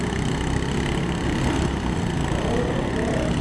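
Lawn mower engines running with a steady low drone.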